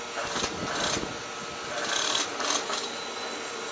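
Juki industrial sewing machine stitching in a few short runs, topstitching the folded edge of a denim belt loop.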